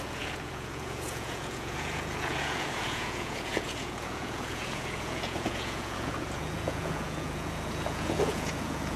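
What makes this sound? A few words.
SUV engine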